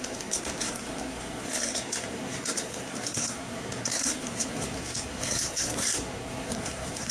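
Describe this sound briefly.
MF3RS2 3x3 speed cube being turned fast during a solve.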